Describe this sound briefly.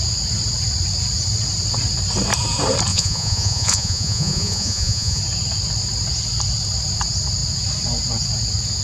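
Steady high-pitched insect chorus holding two even pitches, over a low steady rumble. A few faint clicks.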